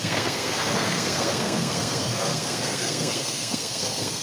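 Heavy rain pouring, joined about a quarter-second in by a low rolling rumble of thunder that eases slightly near the end.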